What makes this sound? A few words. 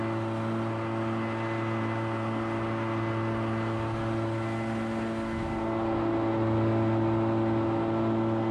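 leaf blower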